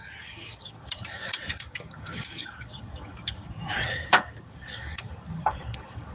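Socket wrench and extension working the new alternator's top mounting bolt tight: scattered metallic clicks, clinks and scrapes of the tools, with one sharp clink about four seconds in.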